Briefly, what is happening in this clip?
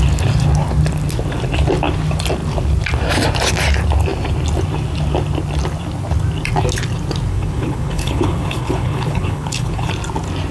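Two people chewing and biting into large fried samosas, close to the microphone: irregular crisp crunches and clicks of the pastry as they chew.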